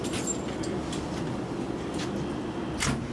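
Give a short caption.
A steady low hum.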